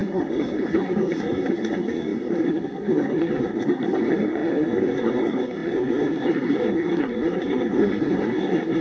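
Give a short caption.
A bushfire and the strong hot wind driving it through trees.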